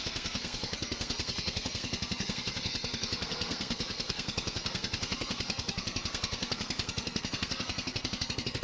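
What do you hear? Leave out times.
Engine-driven circular sawmill running steadily, its motor chugging in fast, even pulses while the large blade saws through a mahogany log with a high, continuous hiss.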